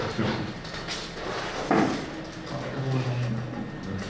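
A single sharp knock about two seconds in, the loudest sound here, against faint background voices.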